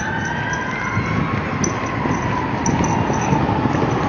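Fire truck siren wailing, one slow rise and fall in pitch, heard over steady street traffic noise.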